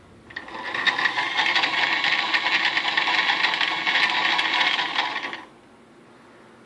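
A servo's electric motor and gear train running under radio control for about five seconds. It makes a steady, rattling buzz that starts under half a second in and cuts off suddenly.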